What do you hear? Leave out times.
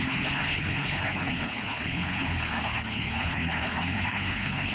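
Engine of a heavily overloaded small truck running steadily under load as it drives along a muddy track.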